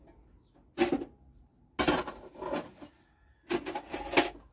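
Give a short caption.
Dishes and pots clattering in about five short bursts.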